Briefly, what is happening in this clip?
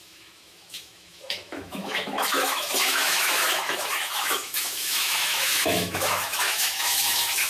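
Water scooped and poured with a plastic dipper from a large plastic basin.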